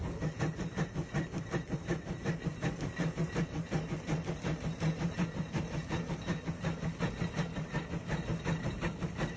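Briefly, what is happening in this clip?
Large steam traction engine running.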